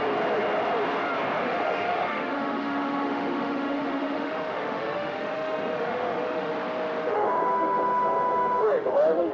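CB radio receiving long-distance skip: a steady wash of static with faint, garbled voices and thin whistling tones buried in it. Near the end a strong steady whistle comes in for about a second and a half, followed by a voice through the speaker.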